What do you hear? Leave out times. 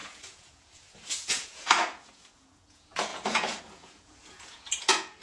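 A screwdriver and other metal tools clinking and knocking against the carburettor of a Norton Commando engine, in four short clusters of sharp clicks.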